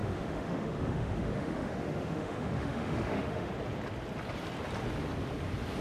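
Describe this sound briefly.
Sea waves washing in among boulders on a rocky shore: a continuous rush of surf.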